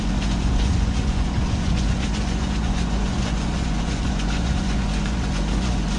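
Boat engine idling steadily, an even low drone with a fixed pitch.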